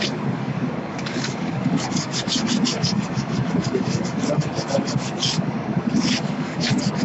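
Stick of charcoal scratching across drawing paper in runs of quick, short strokes.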